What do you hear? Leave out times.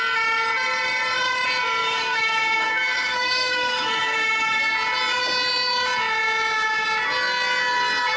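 Several two-tone sirens on a convoy of French ambulances and a police car, sounding together and out of step with one another, each stepping back and forth between a high and a low note.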